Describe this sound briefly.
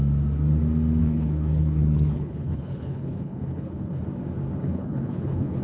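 Twin-turbo 5.2-litre V10 idling on the dyno right after a full-power pull.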